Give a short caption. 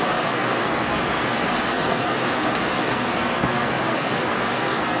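Prismacolor colored pencil scratching on paper in short, quick, repeated flicking strokes while shading.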